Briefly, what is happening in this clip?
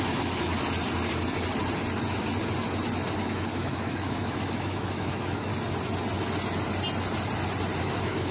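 Yanmar crawler rice combine harvester running steadily as it drives and cuts through standing rice: its diesel engine and threshing machinery make a constant low hum under a dense mechanical rattle.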